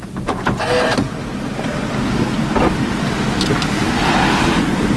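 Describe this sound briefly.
A Toyota sedan's engine started with the push-button starter.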